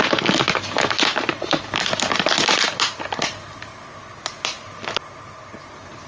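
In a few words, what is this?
plastic bag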